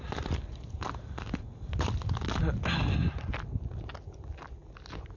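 A hiker's boots crunching step by step on a frozen, leaf-strewn trail, the steps irregular and uneven in loudness.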